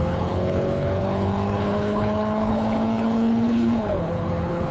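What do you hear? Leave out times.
MG F rally car's mid-mounted Rover K-series four-cylinder heard from inside the cabin at racing speed. The engine climbs hard through the revs again and again.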